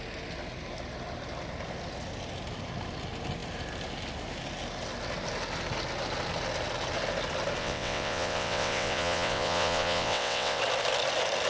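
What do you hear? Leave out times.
Heavy rain falling.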